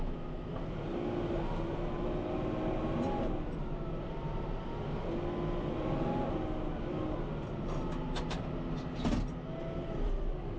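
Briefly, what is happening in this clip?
Kubota M5-091 tractor's four-cylinder turbodiesel running under load while pushing deep snow, its engine pitch rising and falling repeatedly, with a few sharp knocks now and then.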